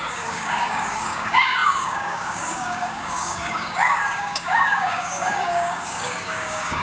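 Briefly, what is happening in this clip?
Beagle puppies yipping and whining: many short high-pitched cries that rise and fall, overlapping throughout.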